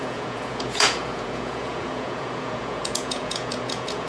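Handling of a paintball marker fitted with a 3D-printed front grip. One sharp plastic snap about a second in, then a quick run of about nine light clicks near the end.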